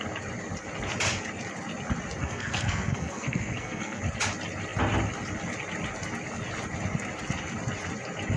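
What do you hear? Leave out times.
Tomato sauce with shrimp and bell peppers simmering and bubbling in a pan, a steady sizzling bubble.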